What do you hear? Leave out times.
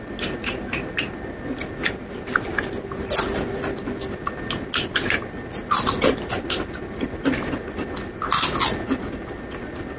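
Close-up crunching and chewing of crispy potato chips and corn snacks: irregular sharp crunches of bites and chews.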